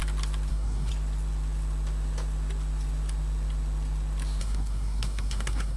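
Typing on a computer keyboard: scattered, faint key clicks as a command is entered, over a steady low hum.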